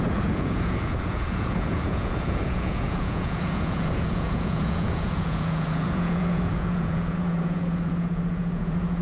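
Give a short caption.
Heavy tow truck driving at speed: a steady low engine drone under loud road noise.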